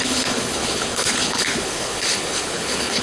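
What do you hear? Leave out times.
Origami paper crinkling and creasing under the fingers as it is folded: faint, scattered crackles and small taps.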